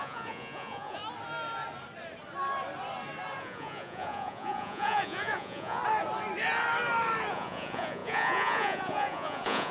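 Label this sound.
gunshot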